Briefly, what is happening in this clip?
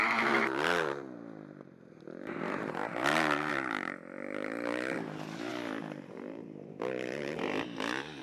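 Motocross dirt bike engine revving up and easing off again and again, its pitch rising and falling as it accelerates and shifts, with rough, noisy stretches in between.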